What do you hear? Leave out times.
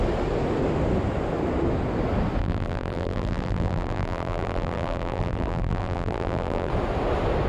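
Sea surf washing and breaking over a rock shelf, swelling and easing as the waves come in, with wind buffeting the microphone.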